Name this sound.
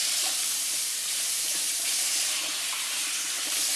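water tap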